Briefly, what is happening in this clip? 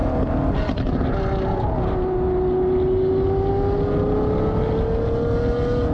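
Straight-piped Lamborghini Aventador V12 running on the road ahead, its exhaust note climbing slowly in pitch and stepping to a new pitch at a few gear changes, over steady road and wind noise.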